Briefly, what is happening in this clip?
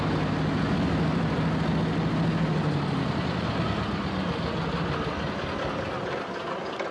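Billy Goat Z3000 stand-on blower's 35 hp Briggs & Stratton engine and fan running steadily at low throttle.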